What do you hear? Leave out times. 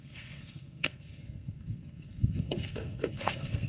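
Handling noise of plastic bottle fish traps and a caught fish at the water's edge.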